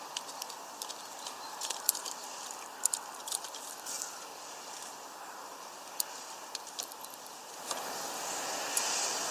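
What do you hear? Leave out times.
Small birds pecking at seed in a feeder.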